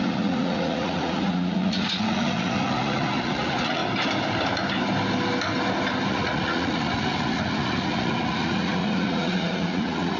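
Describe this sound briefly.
Hitachi hydraulic excavator's diesel engine running steadily under load as it digs and loads a dump truck, its hum swelling and easing with the work, with a few sharp knocks.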